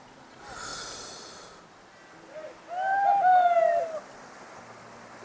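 Forest stream and small waterfall rushing steadily over rocks. About half a second in comes a brief rush of noise, and a little past the middle a loud call of several quick arching notes lasting about a second and a half.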